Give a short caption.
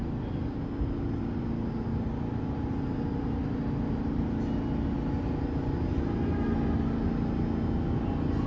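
R46 subway train standing at the platform, its equipment giving a steady hum with a low drone.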